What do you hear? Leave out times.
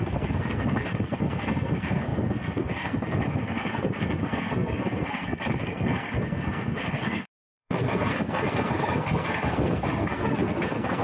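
Janshatabdi Express passenger train running on the rails: a steady rumble with wheel clatter over the track.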